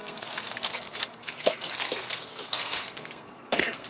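Plastic snack wrappers crinkling and rustling as they are handled, with many small crackles and one sharp, loud crackle near the end.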